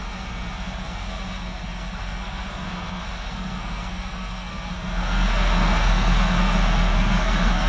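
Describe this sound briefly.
Cessna 177RG Cardinal's propeller engine running at low power on short final.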